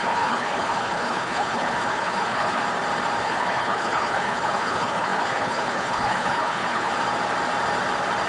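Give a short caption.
Kearney & Trecker horizontal milling machine slab milling cast iron with an arbor-mounted helical roughing mill on a slow finishing pass: a steady machine whine over the hiss of the cut.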